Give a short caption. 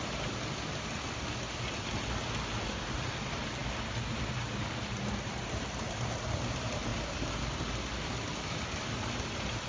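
Lionel electric model trains running on the track.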